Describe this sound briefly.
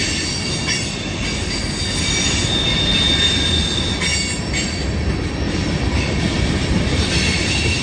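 Freight train of tank cars and open hoppers rolling past close by: a continuous rumble and clatter of steel wheels on the rails.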